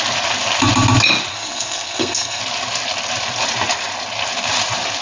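A cooking utensil stirring shredded cabbage and rice noodles in a stainless steel pot, clattering against the metal several times in quick succession about a second in, over the steady sizzle of the cooking.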